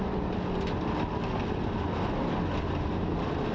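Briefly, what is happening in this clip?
Race car engine heard from inside the car at race pace.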